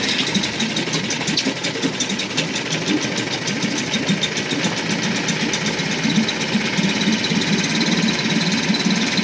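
Small Suzuki four-stroke outboard motor running at idle with a steady, fast, even beat.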